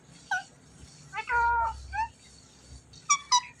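Indian ringneck parakeet making a few short meow-like calls, mimicking a cat, with two sharp high chirps near the end.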